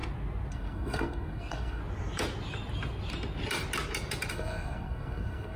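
Hard plastic clicks and clacks of a Bruder MAN TGS toy garbage truck's rear bin lifter and tailgate being worked by hand, with a few single clicks and then a quick run of clacks about three and a half seconds in as the green bin is lifted.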